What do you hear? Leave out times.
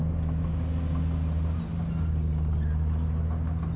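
Diesel engine of heavy earthmoving machinery running steadily under load.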